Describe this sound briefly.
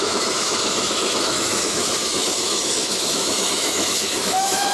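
Steam-hauled passenger train approaching along the line with a steady rushing noise.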